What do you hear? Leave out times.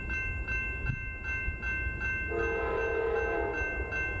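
Freight locomotive air horn sounding a series of long blasts with one short one, the grade-crossing warning, growing louder as the train nears.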